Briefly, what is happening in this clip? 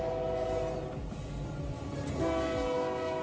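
Diesel freight locomotive horn sounding a chord of several notes.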